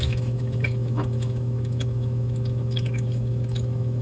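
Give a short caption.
Uah Pet ZERO wireless cat water fountain running with a steady low pump hum.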